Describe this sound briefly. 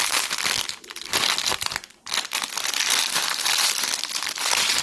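Thin clear plastic wrapper crinkling and tearing as it is pulled off a TV-style remote control. It comes in bursts.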